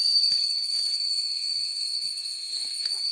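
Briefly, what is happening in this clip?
Whistling kettle at the boil on a wood-fired stove.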